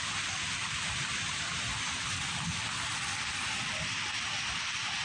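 Light rain falling: a steady, even hiss with no distinct drops or other events.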